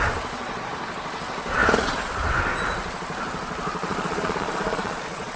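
Motorstar Cafe 400 motorcycle engine running at low revs while creeping through slow traffic, with a brief swell in level about one and a half seconds in.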